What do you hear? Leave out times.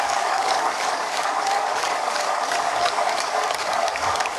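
Audience applauding steadily.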